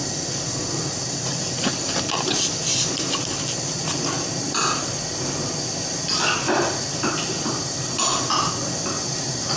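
Irregular light clicks and clinks of small hard objects over a steady faint hiss, the sharpest about two seconds in, with more clustered later on.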